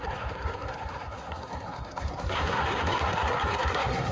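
Single-cylinder diesel engine of a công nông three-wheeled farm truck idling with a rapid, even clatter. About two and a half seconds in it grows louder and brighter for a second and a half.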